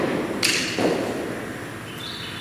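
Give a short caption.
Cricket ball impacts during net practice.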